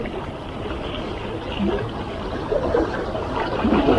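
Small sea waves lapping and washing against shore rocks, swelling louder near the end.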